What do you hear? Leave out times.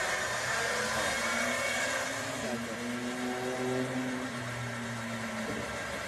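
A motor running steadily.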